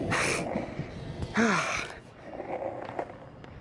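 A man breathing hard: two loud puffs of breath about a second apart, the second with a little voice in it, as after the effort of pushing a skateboard.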